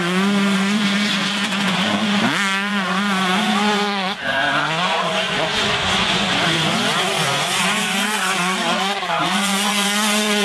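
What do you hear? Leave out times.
Several two-stroke motocross bikes racing, their engines revving up and down as overlapping rising and falling whines over a steady engine drone.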